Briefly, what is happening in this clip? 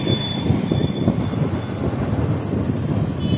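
Wind buffeting the microphone and a low rumble of road and engine noise from riding a moving two-wheeler.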